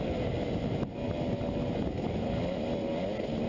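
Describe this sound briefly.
Dirt bike engine under way, its revs rising and falling again and again as the throttle opens and closes.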